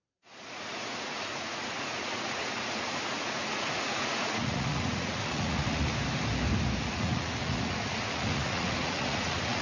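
Heavy rain pouring down, a steady even hiss that fades in about half a second in. From about four and a half seconds in, a deeper rumble joins it.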